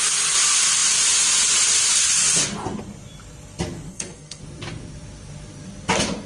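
Heat-shrink tubing inserting and shrinking machine letting out a loud, steady hiss of air for about three seconds, which stops abruptly. A few sharp clicks of its mechanism follow, then a short puff of air near the end.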